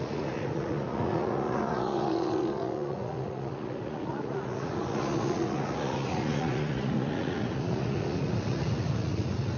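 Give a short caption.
V8 dirt-track race sedans running hard around a clay oval, engines revving and easing as the cars pass. The engine note rises and falls continuously with several cars on track.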